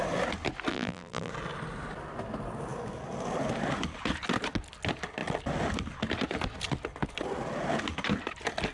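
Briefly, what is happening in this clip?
Skateboard wheels rolling on concrete over several runs, swelling and fading, cut by many sharp clacks as the board is popped and lands. There are also scrapes of the trucks grinding along a concrete ledge during frontside smith grind attempts.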